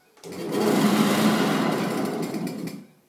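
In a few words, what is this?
wood lathe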